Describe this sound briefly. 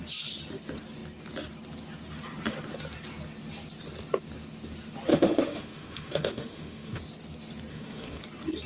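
Paper being folded and creased by hand: soft rustles and small clicks.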